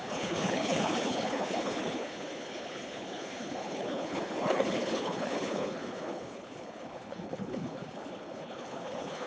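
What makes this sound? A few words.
surf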